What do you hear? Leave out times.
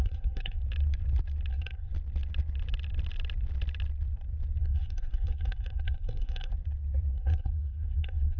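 Mountain bike riding over a packed-snow trail, heard through a bike-mounted camera: a loud steady low rumble of wind and vibration on the mount, with frequent clicks and rattles as the bike jolts over bumps.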